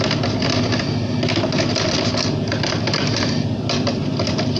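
Light plastic clicking and tapping, an irregular run of small knocks that is thickest in the middle, from a plastic colouring tube and stirrer working against a clear plastic tub of slime glue.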